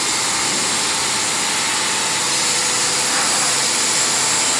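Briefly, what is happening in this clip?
Wood-Mizer WM3500 band sawmill running steadily as its blade cuts lengthwise through a log.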